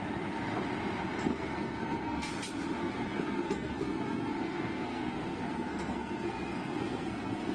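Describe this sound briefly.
Diesel locomotive (TPI-owned No. 70106) with its engine running steadily as it moves slowly past and pulls away.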